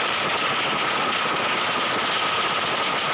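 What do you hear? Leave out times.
Modified racing motorcycle engine running loud and steady at high revs through an open exhaust pipe, with one steady high tone and no breaks.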